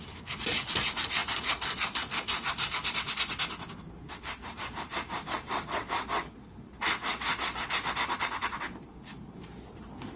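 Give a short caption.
A dip pen's metal nib scratching rapidly back and forth on paper, hatching ink swatches. It comes in about seven bursts of quick strokes, with short pauses between them.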